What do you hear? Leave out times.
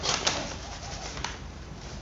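Brown paper pattern pieces rustling as they are slid and spread apart across a sheet of paper, with several short crackles.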